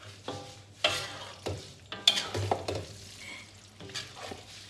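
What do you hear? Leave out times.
Wooden spatula stirring and scraping spaghetti in thick red sauce around a wok, with the sauce sizzling. Irregular scrapes and knocks against the wok run throughout.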